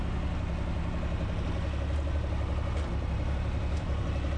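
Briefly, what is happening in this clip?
UTB 445 tractor's three-cylinder diesel engine running, heard from inside the cab just after starting.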